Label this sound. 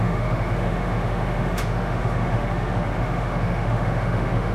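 hum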